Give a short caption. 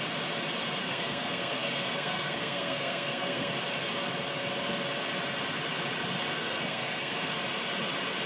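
Steady jet turbine whine and rush of an Embraer 190 on the ramp, heard from inside a pushback tug's cab.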